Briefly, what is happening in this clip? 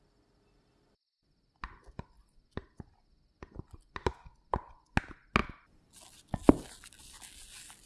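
Silicone spatula folding egg yolks into whipped egg whites in a glass dish: irregular taps and clicks of the spatula against the glass.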